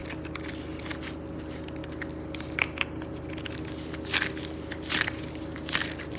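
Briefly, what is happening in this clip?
Hands stretching, twisting and folding slime.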